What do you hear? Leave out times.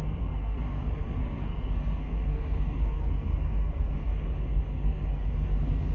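A car driving along a road: steady low engine and tyre rumble.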